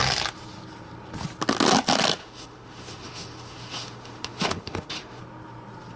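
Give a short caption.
Bandage cloth being wrapped and dragged right over the microphone, in a series of close rustling, scraping strokes.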